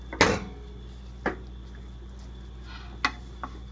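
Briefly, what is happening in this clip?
Wooden spatula and chopsticks knocking and scraping against a coated wok as steamed sticky rice is stirred and folded into fried pork and mushrooms. The knocks come irregularly.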